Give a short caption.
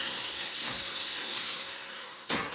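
Sliding lanai enclosure door panels running along their track: three short swishes.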